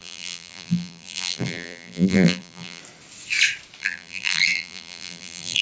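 A cucumber being twisted through a small handheld plastic spiral slicer: a few short scraping, crunching bursts as the blade cuts, bunched in the second half.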